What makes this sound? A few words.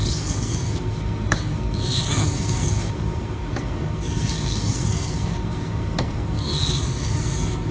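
knife sharpening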